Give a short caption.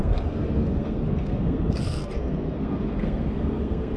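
Spinning reel being cranked close up, its gears whirring steadily while a hooked fish is reeled in against a bent rod.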